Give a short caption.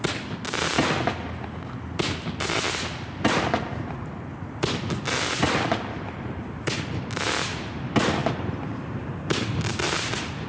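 Black Cat Victory Celebration 37-shot fireworks cake firing.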